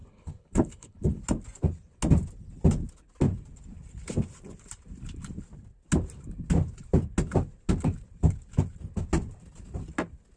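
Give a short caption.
Many irregular knocks and thumps on a small fishing boat, coming in quick clusters with short pauses between them.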